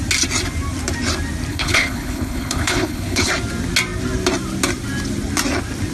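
A metal skimmer scraping and knocking against a large aluminium pot as sliced onions are stirred in hot oil, with light sizzling. The knocks come irregularly, about two a second, over a steady low rumble.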